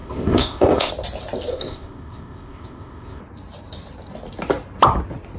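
Several knocks and thumps: a quick cluster about half a second in, then two sharp knocks near the end.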